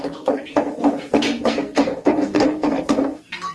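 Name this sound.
spoon scraping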